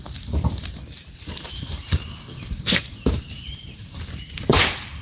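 Highland cattle feeding on hay: quiet rustling and crunching of dry hay, with two sharp snaps about halfway through and near the end, and faint high chirps in the background.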